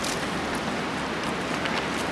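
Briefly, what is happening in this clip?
Steady outdoor wind-like noise.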